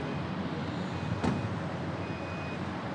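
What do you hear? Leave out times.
City street traffic noise with passing vehicles.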